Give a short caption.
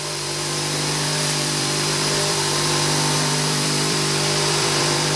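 Bench polishing motor running steadily with a cloth buffing wheel.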